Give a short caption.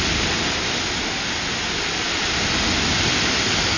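Thunderstorm.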